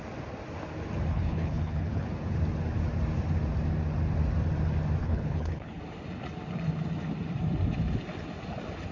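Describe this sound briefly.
Motorboat engines running as boats pass, a low drone that swells and fades several times, over the wash of water and wind on the microphone.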